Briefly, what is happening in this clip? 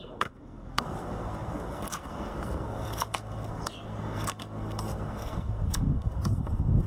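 Small hand axe hewing a block of dry ash wood on a chopping stump.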